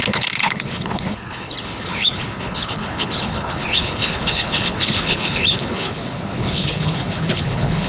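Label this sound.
reciprocating saw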